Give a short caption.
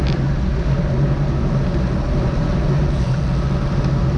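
Steady rush of wind and road noise on a bicycle-mounted camera moving in a tight pack of road racers at about 35 km/h, with a low steady hum and a few sharp clicks.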